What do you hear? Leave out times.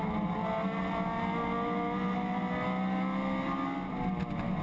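Honda Civic Si race car's four-cylinder engine at racing speed, heard from inside the cabin, its pitch climbing and falling repeatedly through the gears.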